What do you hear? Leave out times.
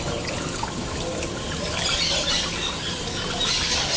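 Water trickling and splashing steadily over a small stacked-stone garden waterfall into a pond.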